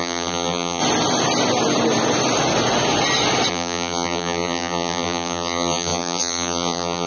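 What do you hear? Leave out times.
Steady, loud industrial machinery noise, an even hiss-like din from a running roll-forming and servo-driven stacking line.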